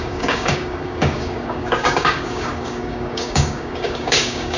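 Kitchen handling sounds: scattered light knocks and clicks of containers being set down and cupboards opened and closed, the loudest two near the end, over a faint steady hum.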